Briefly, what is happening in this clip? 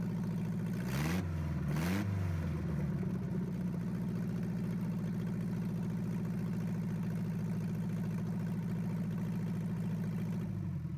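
Mercedes-Benz M102.962 2.0-litre four-cylinder petrol engine cranking briefly, catching and settling into a steady idle.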